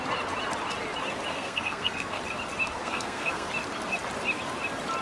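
Bird chirping rapidly with short high chirps, about five a second, thinning out after a few seconds, over a steady background hubbub. A brief single call comes near the end.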